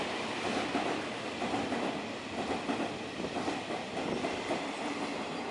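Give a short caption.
Diesel locomotive hauling a freight train past at speed: its sound builds.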